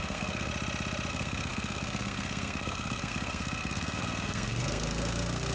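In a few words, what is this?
small engine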